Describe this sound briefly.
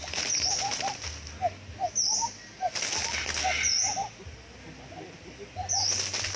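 Birds calling.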